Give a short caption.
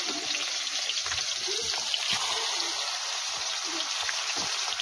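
Turmeric-coated fish pieces frying in hot oil in an iron kadai, a steady sizzle.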